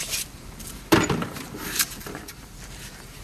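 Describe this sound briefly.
Hammer tapping a screwdriver wedged into a Toyota seat belt buckle held in a vise, driving the plastic part back to free the buckle's trim cover.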